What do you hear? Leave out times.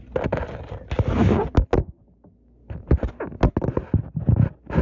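Handling noise from a phone camera and plush toys being carried and moved about: scattered scraping, rustling and clicks in bursts.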